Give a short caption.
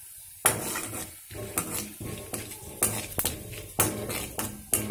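Whole spices frying in a little hot oil in an aluminium kadai with a faint steady sizzle.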